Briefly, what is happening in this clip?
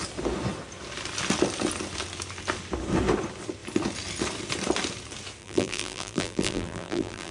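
Z Athletic gym chalk being crushed and crumbled by hand, a dense, irregular crunching and crackling as the blocks break between fingers and palms and the pieces fall back onto the pile.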